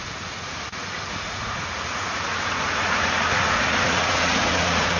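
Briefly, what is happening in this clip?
Older Dodge Ram pickup truck's engine and tyres as it drives along a paved road, growing louder and fading away as it passes.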